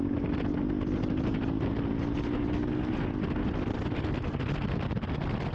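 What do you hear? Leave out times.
KTM 390 Adventure's single-cylinder engine running at a steady cruise, its note rising and falling a little, with wind and road noise over the microphone.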